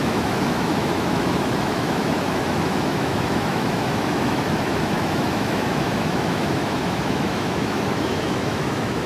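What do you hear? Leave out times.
Fast-flowing, whitewater mountain river rushing steadily.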